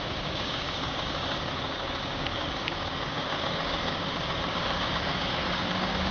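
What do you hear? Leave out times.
Diesel engine of a MAN truck with a drawbar trailer running slowly at low speed while manoeuvring.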